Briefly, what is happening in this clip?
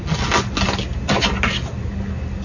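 Tarot cards being slid off a deck and laid one by one onto a wooden tabletop: faint swishes and light slaps of card stock, a dozen or so short sounds spread unevenly through the stretch.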